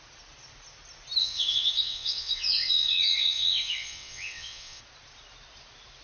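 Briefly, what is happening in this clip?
Songbirds singing.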